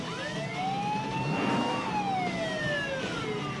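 Police car siren sounding one slow wail, rising in pitch for about two seconds and then falling away.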